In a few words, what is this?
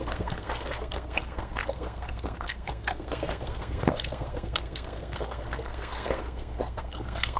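eating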